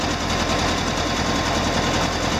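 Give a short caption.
1963 Volkswagen Type 2 Campmobile's air-cooled flat-four engine idling steadily, purring with a fast, even pulse, heard close up through the open engine lid. The automatic choke has kicked down, so it is running at its lower warm idle.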